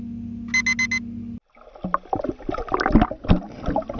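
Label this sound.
phone alarm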